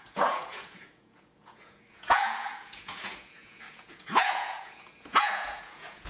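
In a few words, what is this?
dog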